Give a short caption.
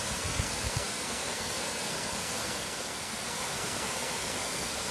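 Steady rushing of Iwaryuji Falls, a four-tier waterfall with a 40 m drop.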